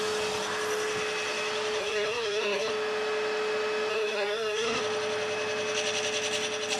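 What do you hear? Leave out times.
Harrison 140 metal lathe running at a steady speed while the tool turns the outside diameter of a resin-impregnated fibre gear blank, a dry rasping cutting noise that swells in two stretches over the machine's steady hum.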